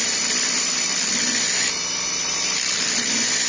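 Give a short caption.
A rotary tool spinning a small cylindrical grinding stone against the inside of chrome-vanadium steel end-cutting pliers' jaws, grinding steadily.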